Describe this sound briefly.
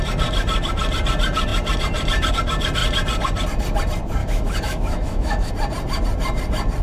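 Hand saw cutting through a bark-covered log in continuous, quick back-and-forth rasping strokes.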